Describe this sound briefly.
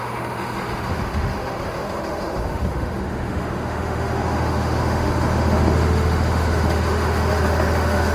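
Huddig 1260C City backhoe loader's diesel engine idling steadily, heard close to the open engine compartment.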